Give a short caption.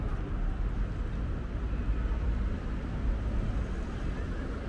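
Steady low rumble of busy city street noise with road traffic.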